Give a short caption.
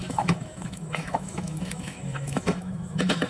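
Wooden spoon stirring potato chunks and carrots into thick beef stew in a slow cooker crock.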